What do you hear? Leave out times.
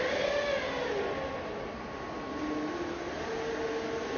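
Pioneer four-wheeled mobile robot driving, its electric drive motors whining with a pitch that rises and falls as it speeds up, slows and turns, over a steady high-pitched hum.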